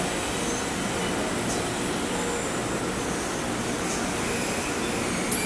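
Steady, loud mechanical din of a ceramic tile glazing line: belt conveyors and screen-printing machines running together. A single short click comes near the end.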